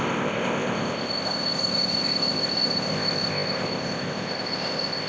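Train approaching on the track, a low even rumble slowly building, with a steady high-pitched squeal from the rails and wheels setting in about a second in.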